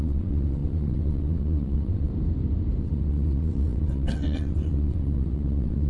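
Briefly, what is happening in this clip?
Airbus A320neo cabin noise from a window seat by the wing on approach to landing: a steady low rumble of engines and airflow, with a faint steady hum.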